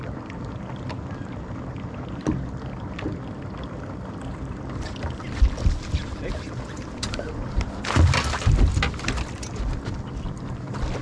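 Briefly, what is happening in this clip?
Lake water lapping against a bass boat's hull under a steady low wash, with scattered knocks and thumps on the boat deck.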